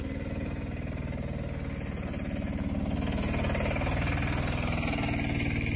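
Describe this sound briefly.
Three-wheeled auto-rickshaw engine running as the vehicle drives in circles over mung bean plants spread on the ground to thresh them.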